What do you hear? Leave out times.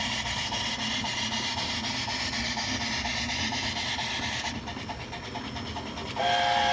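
Steam-locomotive sound from the sound decoder in a brass O-scale Garratt model: a hiss.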